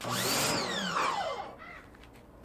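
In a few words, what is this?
pressure washer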